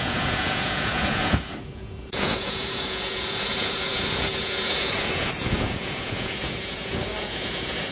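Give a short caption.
Plasma cutter hissing steadily as it cuts through car body sheet steel.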